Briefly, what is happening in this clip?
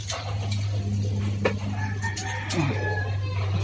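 Metal tongs clicking against the grill grate and chicken pieces a few times over a steady low hum.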